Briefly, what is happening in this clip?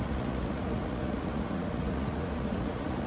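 Steady cockpit noise of an Embraer E190 airliner on final approach: an even rumble of airflow and its turbofan engines, with a faint low hum.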